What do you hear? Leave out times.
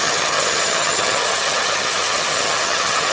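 BD-5J Microjet's small Microturbo TRS-18 turbojet starting up. A few rapid clicks open it.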